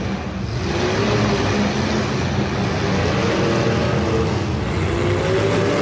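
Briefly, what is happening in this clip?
Demolition derby cars' engines running and revving over a steady rumble, the pitch rising and falling again and again.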